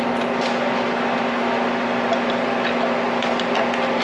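Scattered light metallic clicks and ticks of a hex tool and bolt being worked loose on a metal light bracket, over a steady mechanical hum.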